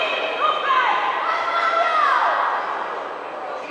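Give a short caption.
Voices shouting and calling out in a large, echoing hall.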